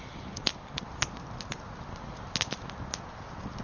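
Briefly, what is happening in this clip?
Small wood campfire crackling.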